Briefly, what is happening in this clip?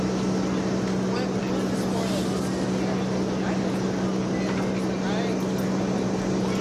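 A loud, steady mechanical hum with a constant low drone that never changes, with talking voices underneath it.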